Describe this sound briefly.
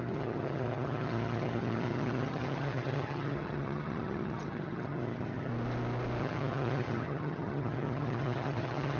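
Alfa Romeo 147 JTD's four-cylinder turbodiesel engine running hard under racing load, loud. Its pitch falls and climbs again several times.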